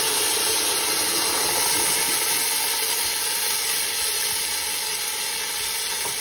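Pan of onions, curry leaves and spices in coconut oil sizzling steadily just after coconut milk goes in, the sizzle slowly getting quieter. A single light tick near the end.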